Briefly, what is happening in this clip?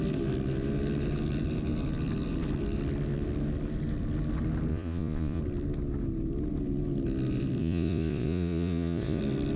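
Racing kart engine heard from on board, running hard under race load. Its pitch climbs on the straights and drops each time the driver lifts for a corner, several times over.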